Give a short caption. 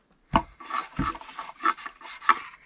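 Eating sounds.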